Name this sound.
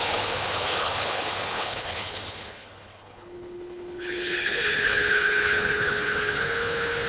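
breathing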